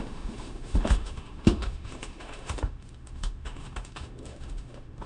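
Wrapped trading-card packs being handled and stacked on a table: light crinkling of the wrappers with a few sharp taps and knocks, the loudest in the first two seconds.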